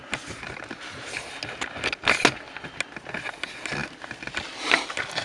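Handling noise of a camera being pushed into a narrow hole in rock: a few sharp knocks and scrapes of the camera against the stone, the loudest about two seconds in.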